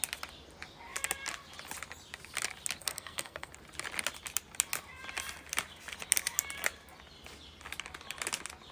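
Grass rustling and crackling in many quick, sharp bursts as two kittens wrestle in it, with a few brief high chirps now and then.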